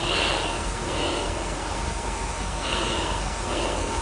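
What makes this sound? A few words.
breathing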